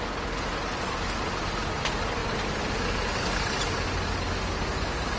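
A vehicle engine idling steadily, with two short clicks, one about one and a half seconds in and one near the end.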